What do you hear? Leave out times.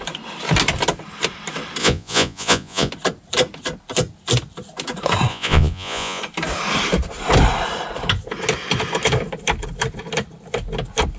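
Screwdriver turning a screw out of a plastic lower dash panel: a rapid run of irregular clicks and scrapes.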